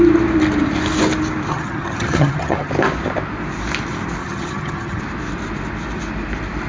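Small paper sachet and cardboard box being handled: soft rustling and crinkling, with a few sharp clicks, the loudest about two and a half seconds in.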